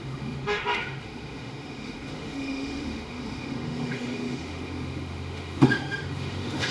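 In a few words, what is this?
vehicle horn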